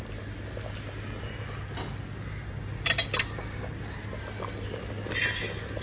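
Steady low hum with two brief splashes, about two and a half and five seconds in, as tied bundles of stuffed grape leaves are dropped into a pot of simmering tomato broth.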